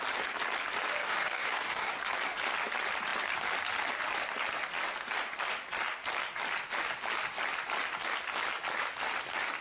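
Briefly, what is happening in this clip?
Studio audience applauding, the scattered clapping settling into steady rhythmic clapping in unison.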